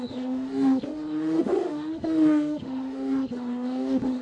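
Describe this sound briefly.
Cambodian ek, the bamboo-and-ribbon hummer bow of a khleng ek kite, whirled around on a cord and droning a loud, steady buzzing hum.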